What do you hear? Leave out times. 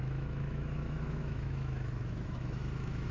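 CFMOTO 850 ATV engine running and revving unevenly.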